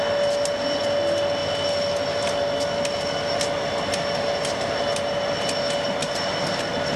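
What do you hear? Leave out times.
CSX SD70MAC and AC4400CW diesel-electric locomotives leading a unit coal train rolling past, a steady rumble with wheel clicks over the rail joints and a steady tone held through most of the passage.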